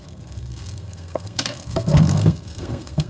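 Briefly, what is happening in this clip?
Clear plastic wrap being crinkled, pulled and torn off a cardboard box by hand: irregular crackling rustles, with louder crackles now and then.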